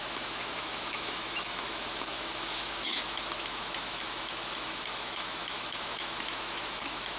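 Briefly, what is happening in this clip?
Wooden chopsticks clicking and tapping against a ceramic rice bowl while eating.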